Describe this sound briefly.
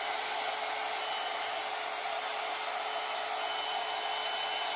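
Plavogue one-step hot air brush (a hair-dryer brush) blowing hot air through wet hair: a steady, loud rush of air with a faint motor whine.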